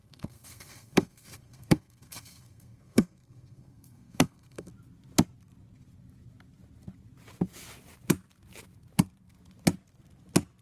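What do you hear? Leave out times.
A straight-bladed plastun knife chopping into an oak log that is rotten in places.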